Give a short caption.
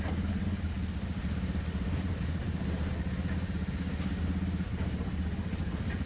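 ATV engine running steadily with little change in speed.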